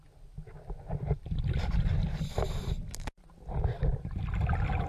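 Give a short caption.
A scuba diver breathing through a regulator, heard underwater.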